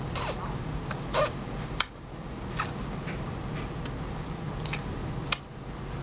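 A baby making wet lip-smacking and sucking noises while eating applesauce: a string of short sharp smacks, roughly one a second. A short vocal sound with falling pitch comes in right at the end.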